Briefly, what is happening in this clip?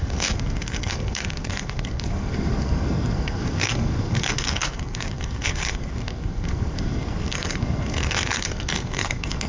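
Rubik's cube being solved: its plastic layers turned quickly, clacking in bursts of rapid clicks with short pauses between them.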